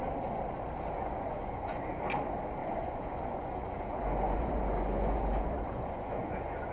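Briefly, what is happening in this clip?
Steady drone of a small fishing boat's engine running at sea, mixed with wind and water noise, with a few scattered light knocks on deck.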